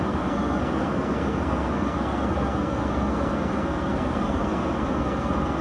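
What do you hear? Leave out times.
Diesel multiple unit's underfloor diesel engines idling steadily, a CrossCountry Voyager standing at the platform.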